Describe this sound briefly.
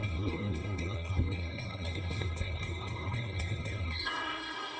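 Diesel locomotive passing close, its engine and wheels making a heavy low rumble.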